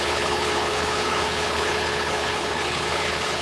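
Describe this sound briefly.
Kubota KX161-3 mini excavator's diesel engine running steadily with a faint steady whine as the machine works, swinging a bucket of soil.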